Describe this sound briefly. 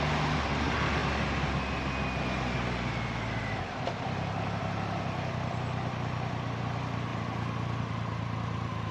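Triumph Rocket 3 motorcycle's three-cylinder engine running steadily under way, heard from the rider's seat with wind rush.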